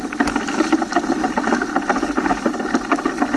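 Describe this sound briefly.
Mountain bike riding over a muddy, rutted dirt forest track: a steady rumble of tyres on the rough ground, with constant small rattles and clicks from the bike over the bumps.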